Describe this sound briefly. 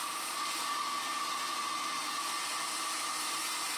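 Hand-held hair dryer running steadily, a constant rush of air with a steady whine over it, blowing on freshly sprayed paint to dry it.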